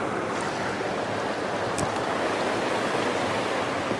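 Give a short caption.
Woodland stream rushing over rocks and small waterfalls, a steady even wash of water noise, with a few faint clicks.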